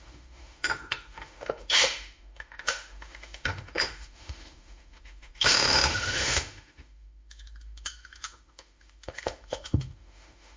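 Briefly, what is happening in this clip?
Workshop handling sounds at a workbench: scraping, rubbing and knocks of tools and engine parts.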